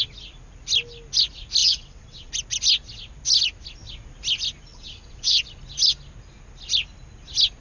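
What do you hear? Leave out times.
House sparrows chirping.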